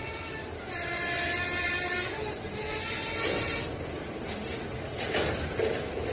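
Herzog ribbon-rail train rolling slowly along the track: a steady low rumble with thin, high whining tones that come and go.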